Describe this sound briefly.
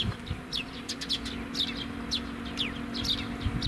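Small birds chirping.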